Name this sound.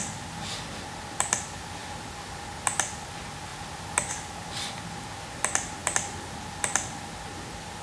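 clicks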